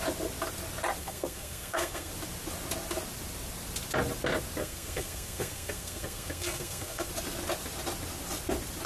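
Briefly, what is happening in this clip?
Irregular clicks and knocks of hands and a tool working on a vacuum-tube radio's loop antenna frame of heavy cardboard and wood while it is taken apart.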